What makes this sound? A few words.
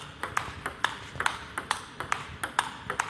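table tennis ball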